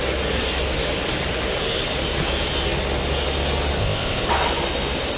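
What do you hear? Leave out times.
Steady outdoor background noise with a constant low rumble and hiss.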